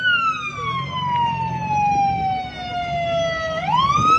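Emergency-vehicle siren wailing: the tone holds high, falls slowly for about three and a half seconds, then sweeps quickly back up near the end.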